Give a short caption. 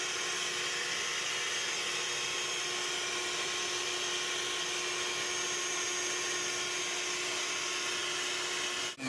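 Bee vacuum running steadily with a motor whine as it sucks honey bees off the comb.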